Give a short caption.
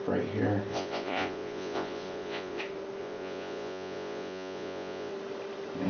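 A few light clicks and knocks as the tuning knob is pushed back onto the radio's encoder shaft and the small transceiver is handled, over a steady hum.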